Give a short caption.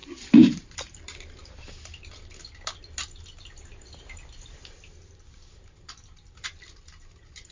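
Water dripping while a plastic hand-cleaner tub is worked loose from a frozen ice lantern and lifted off, with scattered knocks and scrapes of the plastic against the ice.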